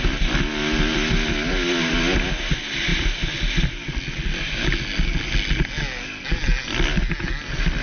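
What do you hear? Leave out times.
Motocross dirt bike engine revving up and falling back again and again as the throttle is worked through corners and straights, heard from the rider's helmet.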